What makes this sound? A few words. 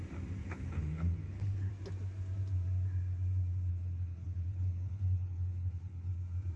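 boat engine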